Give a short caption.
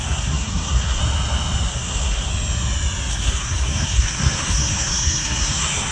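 SNAPTAIN SP500 foldable GPS quadcopter in flight, its propellers giving a whine that rises and falls in pitch as it manoeuvres. A low rumble with a couple of bumps runs underneath.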